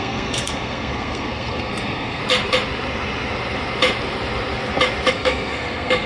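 Sharp, light clicks at irregular intervals, about eight of them starting a couple of seconds in, over faint room hiss.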